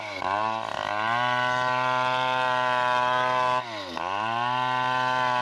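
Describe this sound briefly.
Two-stroke chainsaw at full throttle cutting into a sengon log.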